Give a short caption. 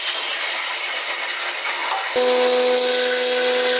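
A band saw cutting through a thick wooden board.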